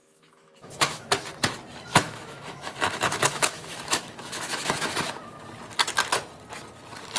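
Plastic sack of powder rustling and crackling as a hand digs into it and scoops powder out: a run of irregular sharp crinkles and clicks that starts about half a second in.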